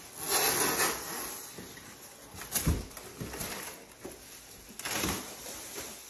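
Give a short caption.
Plastic wrapping crinkling and rustling in bursts against cardboard and foam packing as a heavy plastic-wrapped exercise-bike frame is lifted and tipped up out of its box.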